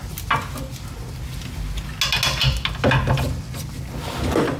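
Light metallic clicks and clinks of a socket and long torque wrench being worked on the front differential's mounting bolts: a quick run of ticks about two seconds in, and a sharper, briefly ringing clink near the end as the socket is set onto a bolt.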